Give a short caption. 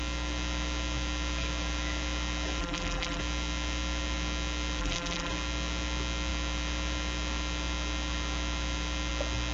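Steady electrical mains hum, a constant drone with many fixed overtones, and a few faint soft ticks scattered through it.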